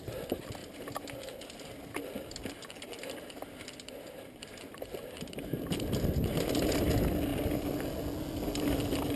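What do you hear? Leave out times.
Mountain bike riding down a dirt singletrack, heard from a handlebar-mounted camera.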